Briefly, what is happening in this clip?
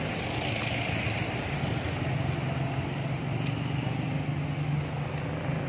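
Street traffic.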